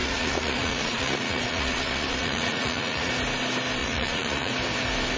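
Mercury outboard motor driving a boat at speed: a steady engine hum under a rush of water.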